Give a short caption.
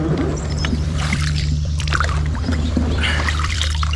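Double-bladed kayak paddle strokes through a creek choked with floating weeds: repeated splashes and water trickling off the blades, over a steady low hum.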